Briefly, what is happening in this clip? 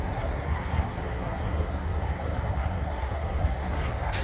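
Steady outdoor background noise.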